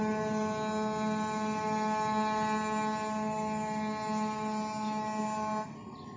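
Air horn of a rail maintenance-of-way machine blowing one long steady blast that cuts off about five and a half seconds in.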